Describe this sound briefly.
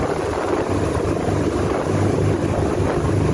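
Rescue helicopter hovering close overhead, its rotor and engine noise mixed with heavy wind buffeting on the microphone.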